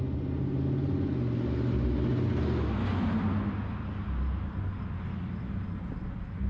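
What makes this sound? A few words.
truck engine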